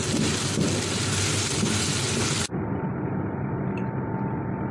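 Chicken strips and vegetables sizzling in a frying pan while being stirred with a wooden spatula, with a few light knocks of the spatula against the pan. About halfway through the sound cuts off abruptly to a duller, quieter steady noise with a faint hum.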